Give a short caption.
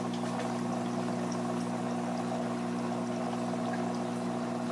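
An octopus aquarium's circulating water running steadily, a continuous trickling and bubbling with faint small ticks, over a steady low hum.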